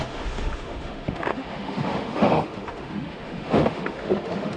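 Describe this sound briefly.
Sea water washing against seaweed-covered shore rocks, with wind on the microphone. A few short knocks and scuffs are mixed in.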